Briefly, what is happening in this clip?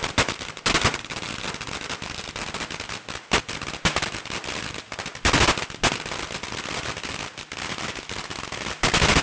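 Chinese firecracker strings going off in a rapid, irregular crackle of sharp bangs.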